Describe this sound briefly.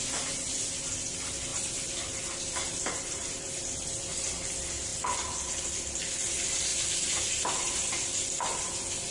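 Kitchen knife tapping on a small wooden cutting board as vegetables are sliced.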